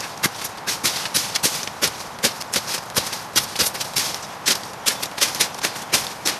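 A machete chopping and slashing through weeds in quick, sharp strokes, about three a second.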